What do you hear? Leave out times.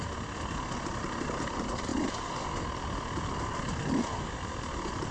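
300cc two-stroke dirt bike running along a forest trail, its engine and riding noise steady throughout, with a few short knocks scattered through.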